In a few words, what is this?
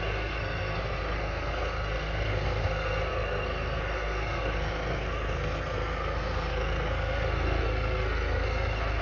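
helicopter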